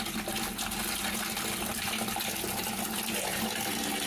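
Tap water pouring in a thin stream into a plastic bucket, a steady patter of small splashes over a low steady hum.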